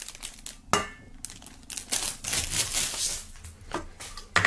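Plastic wrapping film crinkling as items are handled, with a sharp knock about a second in that rings briefly, like a metal hip flask set down on a wooden table. A louder crinkle of the film comes near the end.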